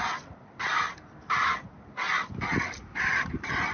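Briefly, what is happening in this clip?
Hand milking.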